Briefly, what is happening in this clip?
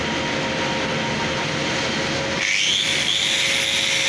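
Angle grinder mounted on a lathe, its abrasive disc grinding the head of an engine valve as the lathe spins it: a steady grinding whine over the machine's hum.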